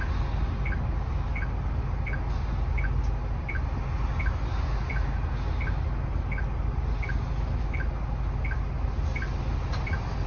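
Cabin of a highway bus: a steady low engine and road rumble with the turn-signal indicator ticking evenly, about three ticks every two seconds.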